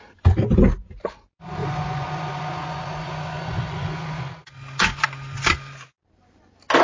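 Sharp clicks and knocks, then an Ender 3D printer running with a steady hum for about three seconds, followed by two louder sharp clicks and a short rush of noise near the end.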